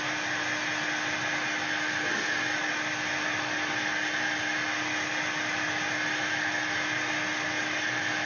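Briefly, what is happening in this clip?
Small handheld craft heat tool running steadily, blowing hot air with a steady hum over a hiss, drying wet chalk paste.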